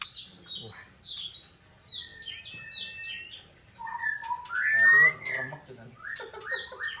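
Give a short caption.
White-rumped shama (murai batu), a white 'panda' bird, singing.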